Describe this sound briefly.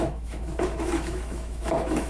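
Plastic Sistema microwave cooker being opened and handled.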